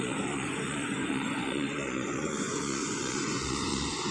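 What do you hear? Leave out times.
Diesel engine of heavy earthmoving equipment running steadily: an even drone with one constant hum in it.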